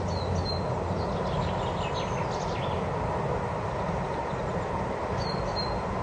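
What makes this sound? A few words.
ambience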